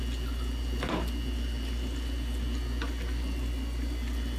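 A spoon stirring noodles and broth in a metal pot, with one sharp knock of the spoon against the pot about a second in and a couple of faint ticks, over a steady low hum.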